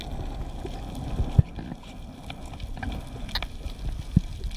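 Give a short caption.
Water moving around an underwater camera.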